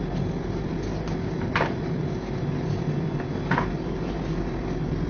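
Kitchen knife cutting through fresh coconut flesh, giving a crisp snap about every two seconds, four in all, over a steady hiss.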